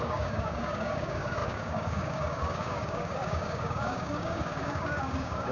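Fairground noise at a spinning kiddie airplane swing ride: a steady low machine rumble under a crowd of voices chattering. A voice says "okay" at the very end.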